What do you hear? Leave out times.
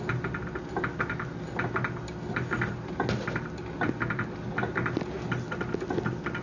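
Milling machine cutting holes in a metal heater-element flange: a steady spindle and motor hum under constant irregular clicking and rattling from the cutter biting the metal and throwing chips.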